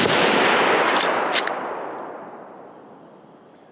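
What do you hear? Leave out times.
A single rifle shot from a sporterized Lee-Enfield bolt-action rifle.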